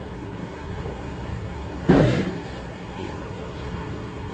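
Coarse aggregate clattering as a wire-mesh sieve of stones is handled and tipped, one short burst of rattling about two seconds in, over a steady background hum.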